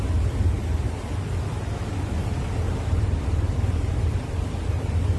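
Passenger ferry under way: the engines' steady low rumble under the rushing hiss of the churning wake.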